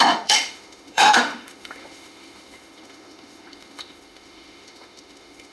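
Raw peeled shrimp scraped out of a bowl with metal tongs, dropping into thick tomato sauce in a few wet plops during the first second and a half. After that there is only a faint steady hiss, with a single light tap about four seconds in.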